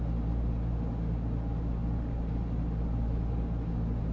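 Steady low hum with several pitched lines and an even hiss underneath, unchanging throughout: the constant background drone of the recording, with no voice.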